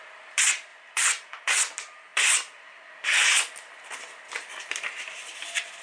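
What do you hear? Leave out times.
A freshly sharpened folding pocket knife slicing through glossy catalogue paper as a sharpness test.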